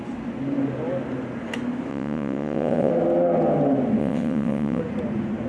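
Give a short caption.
Indistinct voices over a car engine whose note glides slowly up and down.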